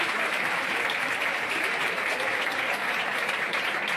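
Audience applauding, a dense steady clapping that thins slightly near the end.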